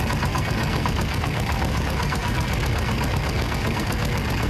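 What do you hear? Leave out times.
Small fishing boat's motor running steadily at speed, loud and close, with a fast even pulse.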